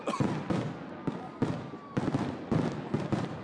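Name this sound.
fireworks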